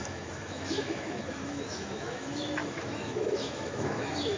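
Background birdsong: a dove cooing in short low notes several times, with faint brief high chirps from small birds.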